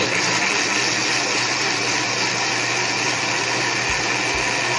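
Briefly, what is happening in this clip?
Electric countertop blender switched on and running steadily at full speed, blending bananas and milk into a shake.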